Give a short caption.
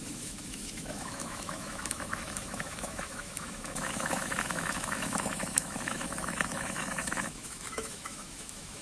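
A pot of liquid boiling hard over a small wood fire, a dense bubbling fizz with crackles and pops, which starts and stops abruptly.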